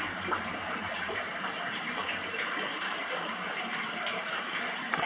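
Steady rush of hot-spring water pouring into an onsen bath, with a couple of light knocks about half a second in and near the end.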